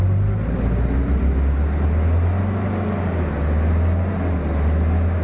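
Toyota Land Cruiser's engine running steadily with a low drone as the truck sits bogged in deep mud.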